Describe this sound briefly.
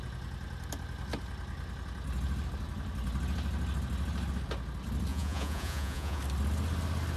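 Argo Frontier 600 6x6 amphibious ATV's engine running steadily under load as the machine drives into a pond and swims across, its spinning tires churning the water.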